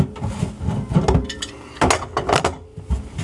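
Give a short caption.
Irregular knocks and clatter of kitchen sink strainer basket parts being worked loose and pulled apart by hand.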